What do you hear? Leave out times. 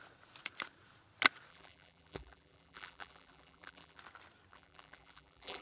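Firewood being worked by hand.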